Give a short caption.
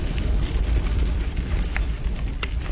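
Mountain bike riding on a gravel dirt track: a steady rumble of wind on the microphone over tyres crunching on grit.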